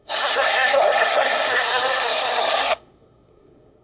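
Icom IC-A20 VHF airband transceiver picking up a brief AM transmission while memory-scanning. Its squelch opens on loud static hiss with a faint voice in it for about two and a half seconds, then cuts off abruptly.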